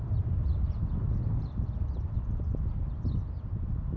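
Wind buffeting the microphone of a moving bike-mounted camera, a steady low rumble, with a few sharp knocks and rattles from the ride over the road surface and faint high chirps above.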